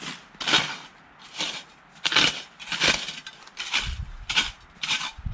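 Snow shovels digging into packed snow: repeated crunching scrapes, one or two a second.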